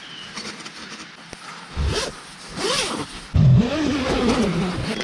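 A tent's door zipper being pulled open in several rasping strokes, starting about two seconds in, with a heavy bump of handling noise partway through.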